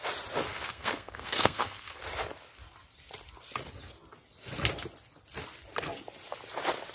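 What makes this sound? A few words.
handling noise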